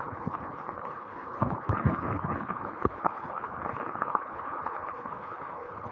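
Heavy rain and a bicycle's tyres on a wet, rutted gravel path, with raindrops ticking on the camera. A few louder knocks come about one and a half seconds in as the bike jolts over the rough surface.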